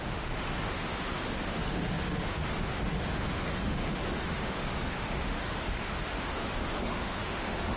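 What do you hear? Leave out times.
Steady rain falling with rolling thunder.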